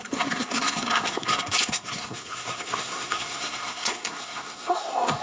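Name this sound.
dog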